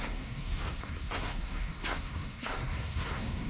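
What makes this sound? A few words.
footsteps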